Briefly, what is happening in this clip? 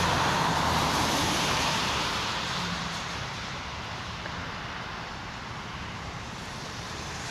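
Cars driving past on a wet road.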